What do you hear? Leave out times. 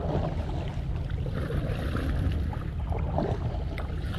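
Kayak being paddled on calm water: paddle blades dipping and splashing over a steady low rumble.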